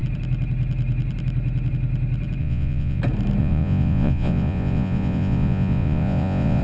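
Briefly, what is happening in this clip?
Polaris side-by-side engine idling steadily close by.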